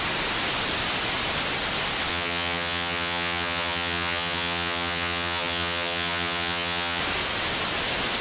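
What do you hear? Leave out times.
Steady static hiss, even and unchanging, with no engine or other distinct sound standing out from it.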